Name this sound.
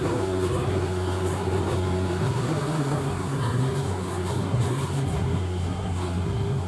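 truck engine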